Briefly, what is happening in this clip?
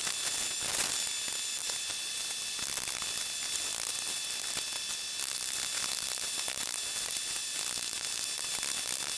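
Fine 120/220 tumbling grit poured from plastic packets onto the stones in a rubber-lined tumbler barrel: a faint, steady hiss with many small scattered crackles and crinkles of the plastic packets.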